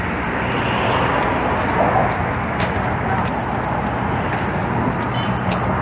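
Steady traffic noise from cars crossing the bridge: a continuous rush of tyres and engines with a low hum, and a few faint clicks.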